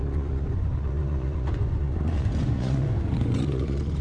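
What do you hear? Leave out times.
Indian Chief Bobber's V-twin engine running under the rider.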